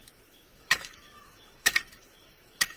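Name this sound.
tool strikes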